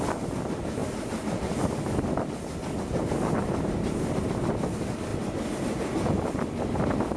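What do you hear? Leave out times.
Heritage steam train's carriages running along the line, heard from an open carriage window: a steady rumble of the wheels on the track with irregular clickety-clack over the rail joints.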